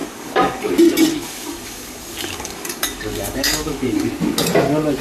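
Metal spoon stirring in a cooking pan, with several sharp clinks of spoon against pan, the loudest about a second in.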